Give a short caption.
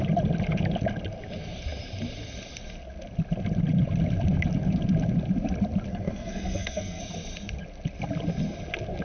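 Scuba diver breathing through a regulator underwater.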